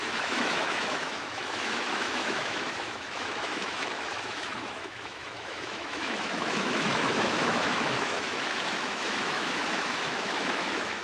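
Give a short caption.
Bow wave of a sailing ship at about 4 knots, water rushing and splashing beneath the bowsprit.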